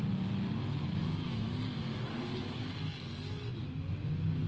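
Engines of several off-road derby cars revving and running hard, their pitches rising and falling over one another without a break.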